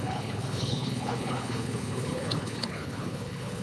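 Small motorbike engine running at low speed as the bike rides slowly closer, a steady low pulsing drone.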